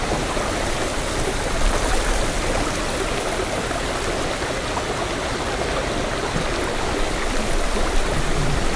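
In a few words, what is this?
river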